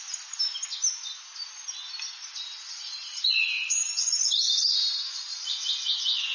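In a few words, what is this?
bird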